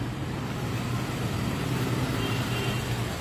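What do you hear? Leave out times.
A steady low hum and rumble of background noise.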